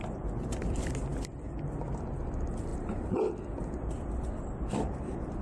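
A dog barks twice, about a second and a half apart, the first bark the louder.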